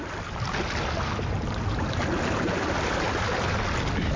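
Small waves lapping and splashing on open water over a low rumble, fading in over the first second.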